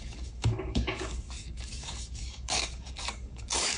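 Paper sticker pack and stickers being handled: two soft knocks about a second in, then short crinkling, rustling bursts of paper near the end.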